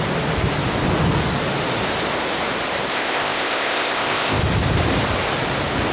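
Storm wind blowing steadily, with low rumbling gusts buffeting the stereo microphone about half a second in and again around four and a half seconds in.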